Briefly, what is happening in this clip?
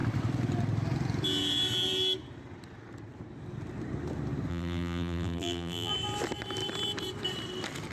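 Road traffic with engines running, and vehicle horns honking.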